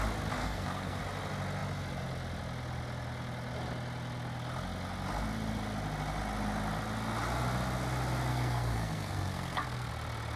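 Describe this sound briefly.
John Deere 2850 tractor's four-cylinder diesel engine running.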